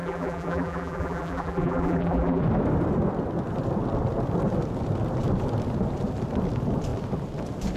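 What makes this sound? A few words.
thunderstorm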